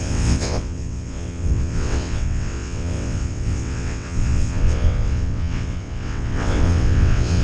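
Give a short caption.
Pivot Firebird mountain bike descending a rocky dirt trail: tyres crunching over gravel and stones, the bike rattling, with sharp knocks over rocks now and then. Wind buffets the action-camera microphone throughout.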